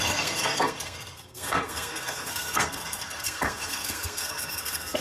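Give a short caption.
Metal gearbox parts clanking.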